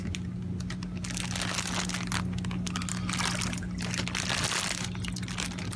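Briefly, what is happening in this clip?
Plastic fish-transport bag crinkling and crackling irregularly as it is handled at the water surface to let fish out, over a steady low hum.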